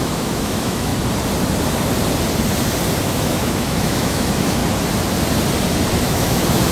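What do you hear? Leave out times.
Steady rushing noise of wind and sea water streaming along the side of a moving cruise ship.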